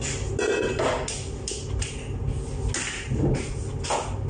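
Kitchen handling noises: a few sharp knocks and clicks, the two loudest close together about a second in, then softer taps and a short thud-like knock scattered through the rest, as someone moves about and handles things.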